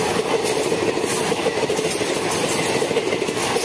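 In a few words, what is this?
train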